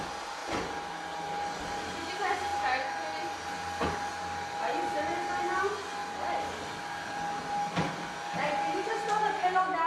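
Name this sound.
vacuum cleaner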